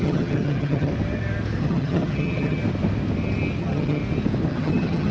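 Motorcycle running at steady road speed, its engine a constant low hum under heavy wind rush on the microphone.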